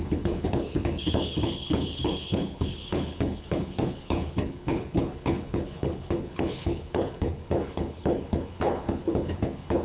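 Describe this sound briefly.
A mallet pounding a slab of sesame-and-jaggery gazak flat, a stage in making gazak. A few scattered knocks come first.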